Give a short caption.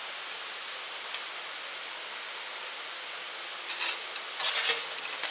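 DeWalt angle grinder with a thin cut-off disc cutting through a steel circular saw blade: a steady high motor whine with a harsh cutting hiss.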